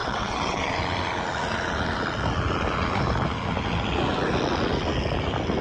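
A car passing close by on the road, its engine and tyre noise sweeping past, over a steady low rumble of road traffic.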